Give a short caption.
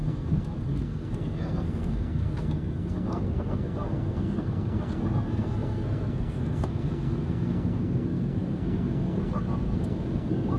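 Steady engine and tyre drone of a car driving on a snowy road, heard from inside the cabin.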